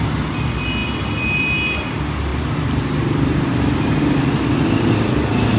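Steady low rumble of background noise, with a faint high tone about half a second in.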